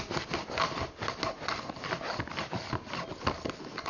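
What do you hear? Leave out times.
Sticky lint roller rolled over a fabric sofa cushion, its adhesive sheet crackling.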